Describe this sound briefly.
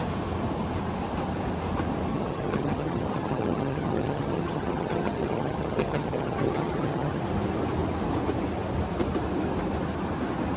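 12-inch-gauge miniature railway train running along the track, heard from an open carriage.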